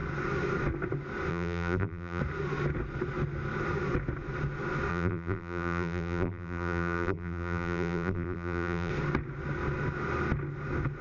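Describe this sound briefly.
Speedboat running at high speed: a steady engine drone under rushing wind and water noise that flutters constantly.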